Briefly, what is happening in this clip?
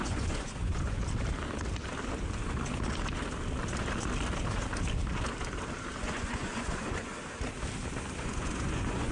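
Mountain bike riding down a dirt singletrack: a steady hiss and rumble of knobby tyres over dirt and dry leaves, with frequent knocks and rattles from the bike over roots and rocks, and wind buffeting the action camera's microphone.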